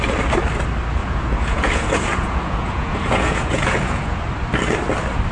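Hand digging in stony soil: a digging tool strikes and scrapes against stones in short, irregular hits, several over a few seconds.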